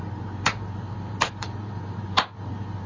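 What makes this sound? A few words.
clicks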